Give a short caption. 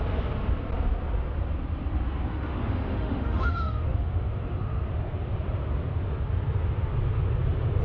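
Airliner engines passing close.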